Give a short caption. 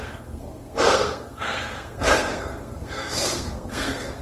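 A man breathing hard while flexing in bodybuilding poses.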